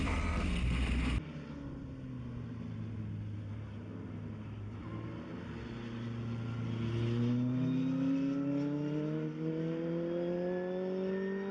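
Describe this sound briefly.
Formula Renault 2.0 single-seater's engine at racing speed. The revs climb and drop back sharply at each upshift, heard partly from the cockpit and partly from beside the track.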